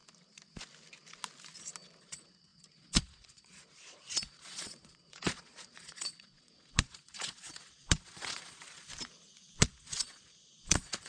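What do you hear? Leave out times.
A blade chopping and cutting at a wild plant's stem and shoot.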